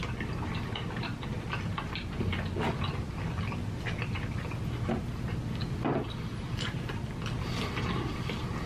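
Close-miked chewing and mouth smacking of pizza: a steady run of small irregular wet clicks, with a louder mouth sound about five and a half seconds in.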